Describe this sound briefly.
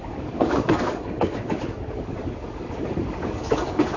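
Passenger train running at speed, heard from on board: a steady rumble and rattle of the carriage with irregular clacks of the wheels over the rail joints.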